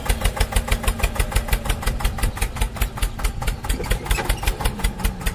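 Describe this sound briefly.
Tractor engine sound, a diesel running with a fast, steady chug throughout.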